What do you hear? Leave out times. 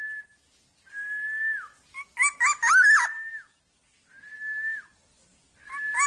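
Black-naped oriole (kepodang) calling at close range.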